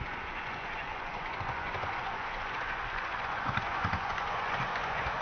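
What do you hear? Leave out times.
Model train running on the track, its wheels and motor making a steady rattling hum that grows louder as it approaches and passes close by.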